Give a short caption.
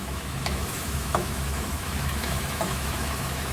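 Chicken mince sizzling in a nonstick wok while a wooden spatula stirs it, with scattered small pops, as the water the chicken released cooks off.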